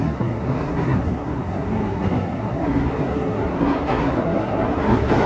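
Kintetsu 2610 series electric train running at speed, heard from inside a passenger car: a steady rumble of wheels on rail with a few clicks over rail joints.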